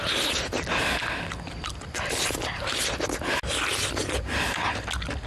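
Close-up eating sounds: crunchy bites and wet chewing, with the food torn and handled, in irregular bursts several times a second.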